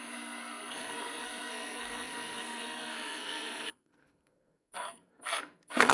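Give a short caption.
Cordless drill boring a hole into a wooden block.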